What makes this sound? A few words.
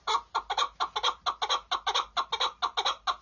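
chukar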